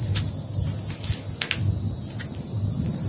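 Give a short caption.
A steady, high-pitched chorus of insects runs throughout. Over it are many small irregular clicks and smacks from kittens lapping and chewing soup from a bowl.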